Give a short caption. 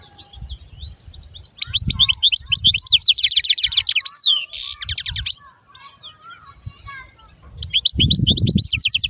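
Caged finch singing: two long phrases of fast, high trills and twitters.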